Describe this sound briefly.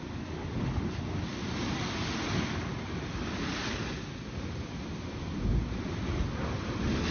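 Ocean surf rushing into a sea hole in the shoreline rock and draining back out, with water splashing over the rocks and wind buffeting the microphone.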